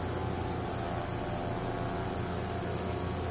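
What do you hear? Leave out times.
Crickets and other insects singing in a steady high trill, with a fainter chirp pulsing at a regular rate beneath it.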